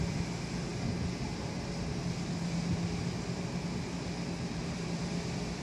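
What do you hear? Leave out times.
Bombardier M7A electric multiple-unit train pulling out: a steady rolling rumble.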